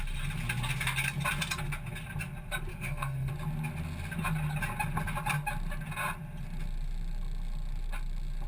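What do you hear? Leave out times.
A hatchback race car's engine running at low revs as the car rolls slowly, heard from inside its stripped cabin.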